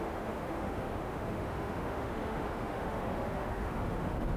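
Wind blowing, a steady low rumble of noise that grows slightly louder near the end.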